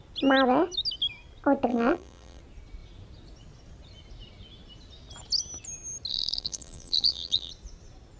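Small birds chirping in short, high calls, a few near the start, then coming thick and fast from about five to seven and a half seconds in.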